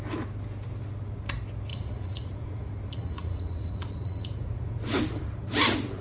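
The Cheerson CX-10 nano quadcopter's controller gives a short high beep and then a longer one as it pairs with the drone. Then the quadcopter's tiny brushed motors spin up in two brief whirring bursts, the second the louder, as the freshly replaced motor is tested.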